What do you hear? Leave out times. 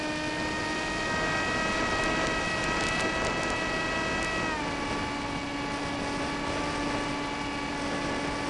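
RC model airplane's motor and propeller, heard from a camera mounted on the plane, running as a steady pitched drone over rushing air noise.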